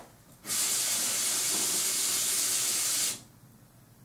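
Tap water running steadily into a small bottle to fill it, starting about half a second in and shut off after about three seconds.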